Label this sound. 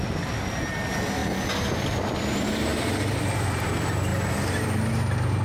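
truck engine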